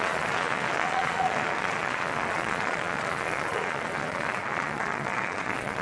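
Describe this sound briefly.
Audience applauding, slowly dying away.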